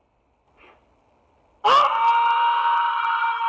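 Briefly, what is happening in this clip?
Short excited exclamations.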